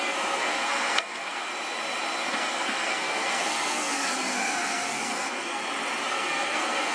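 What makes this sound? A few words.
table saw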